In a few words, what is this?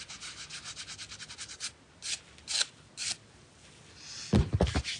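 climbing brush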